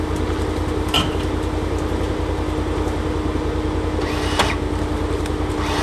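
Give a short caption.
Can-Am Defender HD10 UTV sitting with its engine running, a low rumble under a steady hum.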